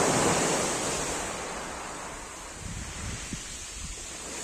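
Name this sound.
waves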